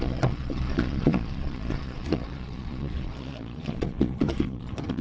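Wind rumbling on the microphone and water sloshing around a small open boat, with a few light clicks and knocks scattered through.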